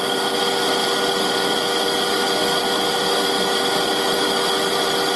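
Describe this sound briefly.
Metal-cutting lathe running at 755 rpm as the tool turns down a metal bar: a steady machine hum with a few held tones and a cutting hiss.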